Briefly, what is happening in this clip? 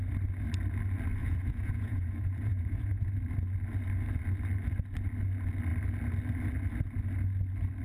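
Cyclocross bike riding a dirt singletrack, heard through a bike-mounted GoPro: a steady muffled rumble of tyre and frame vibration mixed with wind.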